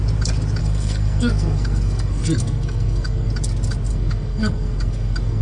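Idling truck engine, a steady low hum heard inside the cab, with light clicks and crinkles of lettuce and foil being handled.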